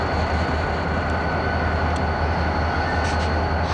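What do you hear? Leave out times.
Diesel locomotive running steadily at close range: a constant low drone with a thin steady whine over it and a few faint clicks.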